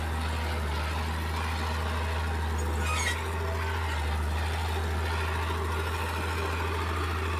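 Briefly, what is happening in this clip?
Heavy diesel engine of earth-moving equipment running steadily with a deep, even drone.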